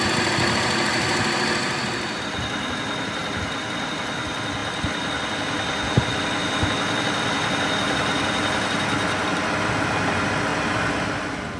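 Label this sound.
metal lathe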